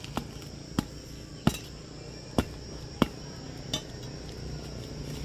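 Six sharp, irregular knocks of a long-handled hoe chopping into gravelly ground while weeding, the middle strikes the loudest. Insects drone steadily behind them.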